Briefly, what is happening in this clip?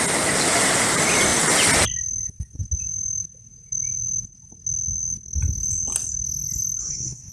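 Swollen, muddy river rushing fast over its bed.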